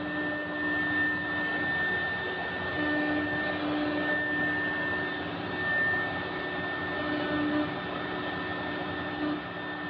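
Three-head CNC router's spindle running with a steady high whine as its bit engraves a wooden door panel, with a lower hum that comes and goes as the cut moves.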